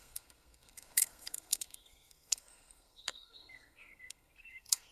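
Scattered sharp metallic clicks as a thread tap is turned with locking pliers, cutting a new thread into the stripped metal tripod socket of a Canon 1D X. Birds chirp briefly in the background around the middle.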